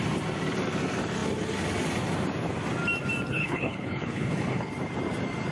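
Steady road noise from riding a two-wheeler in city traffic: the bike's engine and wind rush with other vehicles around. From about two and a half seconds in, a few short high beeps and a held high tone sound over it.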